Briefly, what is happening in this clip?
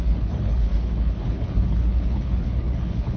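Car driving through deep floodwater, heard from inside the cabin.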